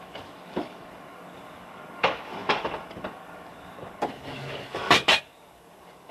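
Knocks and clunks of the rear bench seat inside a VW Beetle being handled and tilted forward: a scattered series of sharp knocks, the loudest two close together near the end.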